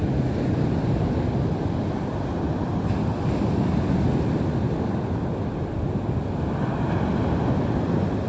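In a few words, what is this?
ocean waves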